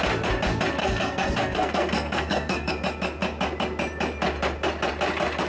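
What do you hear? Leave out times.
Excavator-mounted hydraulic breaker hammering a concrete pile cap.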